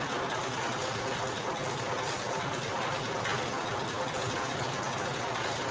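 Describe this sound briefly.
Motor-driven sugarcane crushing machine running steadily as a bundle of cane stalks is drawn into its rollers.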